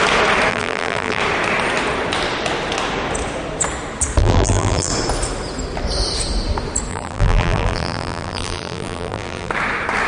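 Table tennis ball clicking off bats and table during play, a run of sharp ticks, with two heavy thuds about four and a half and seven and a half seconds in. A broad wash of hall noise sits under the start and again near the end.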